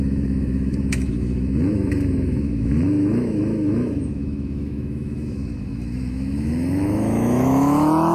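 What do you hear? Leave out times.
1977 Honda CB400 Four's air-cooled inline-four engine idling steadily.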